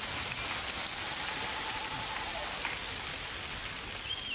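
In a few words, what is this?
rain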